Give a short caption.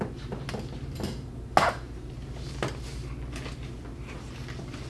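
Scattered light clicks, knocks and a brief clink of household objects being handled, over a steady low hum.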